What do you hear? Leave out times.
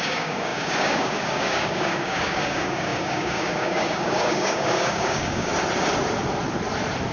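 Embraer E190 airliner's twin GE CF34 turbofans running on landing approach, gear down, as the jet passes low overhead.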